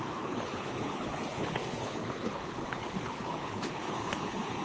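Small rocky mountain stream running over a riffle: a steady rush of water, with a few faint ticks.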